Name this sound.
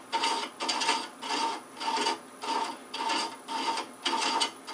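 thread chaser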